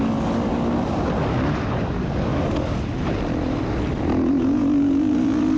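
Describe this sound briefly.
Motocross bike engine revving hard and falling back again and again as the rider accelerates and shuts off between corners.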